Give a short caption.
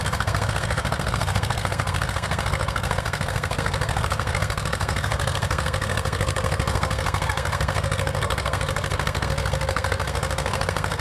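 Two small Ursus diesel tractors running hard under load as they pull against each other in a tug-of-war, making a steady engine din.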